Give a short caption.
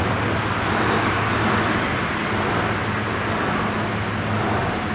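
Steady low engine hum over a constant wash of outdoor machinery noise.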